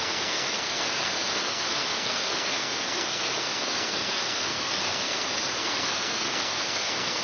Pekelský potok, Ústí nad Labem, Česko - Pekelský waterfall
Sound of falling water in the winter.
Severozápad, Česko